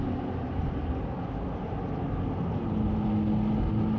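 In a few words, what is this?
emergency vehicle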